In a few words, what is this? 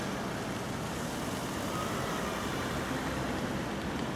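traffic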